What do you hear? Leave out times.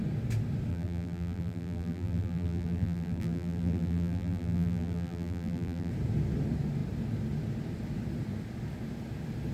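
Steady rain during a thunderstorm.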